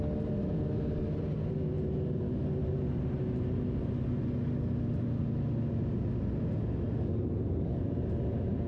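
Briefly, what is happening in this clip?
Motorcycle engine running on the move, its pitch rising and falling as the throttle opens and eases off, over a steady low rumble.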